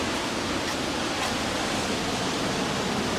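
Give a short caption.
Ocean surf washing on the shore.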